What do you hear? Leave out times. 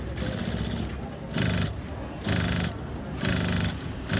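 Juki LU-2810-7 industrial walking-foot lockstitch sewing machine stitching black leatherette in short runs.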